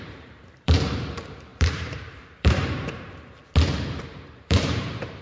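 A basketball bounced six times, about a second apart. Each bounce is a sharp thud followed by a long, fading echo, as in a large empty gym.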